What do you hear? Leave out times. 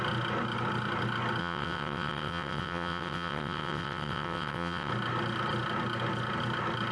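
Milling machine running under load, a large cutter spinning as it bores down through a metal workpiece. The hum is steady.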